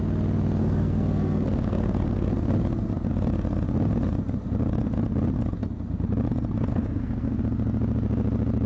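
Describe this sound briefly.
Triumph Scrambler 1200 XC's 1200 cc parallel-twin engine, heard from on the bike while riding.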